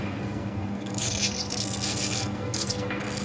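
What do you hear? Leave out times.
Hoof knife paring the horn of a cow's hoof.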